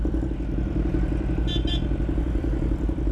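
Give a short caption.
Ducati Diavel's V-twin engine heard from the saddle while riding.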